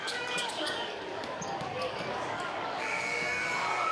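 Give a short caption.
Gym crowd noise with a basketball bouncing and sneakers squeaking on the court.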